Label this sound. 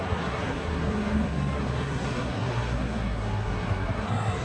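subway train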